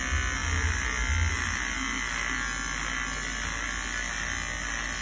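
Electric hair clippers running with a steady buzz as they cut short hair, the low hum stronger in the first couple of seconds.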